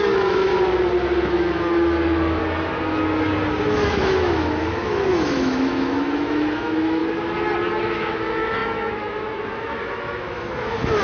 Scratchers Ln, West Kingsdown, Longfield, UK - BSB ... 600 FP2
British Superbikes ... 600 FP 2 ... one point stereo mic to minidisk ...